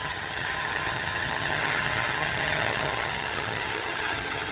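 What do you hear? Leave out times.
Shimabara Railway diesel railcar train passing.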